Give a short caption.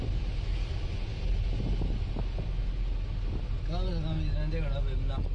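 Engine and road noise inside the cab of a moving Mahindra Bolero pickup.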